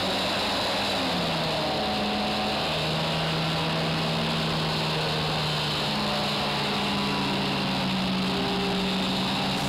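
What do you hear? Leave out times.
HoverJet GT hovercraft's engine and ducted fan running loud under changing throttle.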